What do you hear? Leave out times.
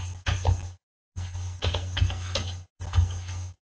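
Computer keyboard typing: a quick run of irregular keystrokes over a low electrical hum, with the sound cutting out completely in short gaps between runs.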